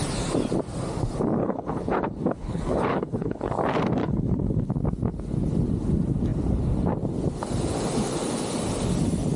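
Wind buffeting the microphone over the steady rumble of a kite buggy's fat tyres rolling fast over hard-packed sand, with a hiss rising in the last couple of seconds.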